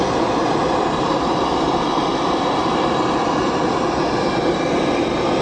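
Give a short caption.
Steady, loud roar of a high-pressure gas burner under a cooking pot, holding the same level throughout.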